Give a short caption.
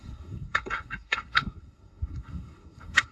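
Torque wrench fitted with an extended hex bit clicking as the oil drain plug is tightened to 25 Nm.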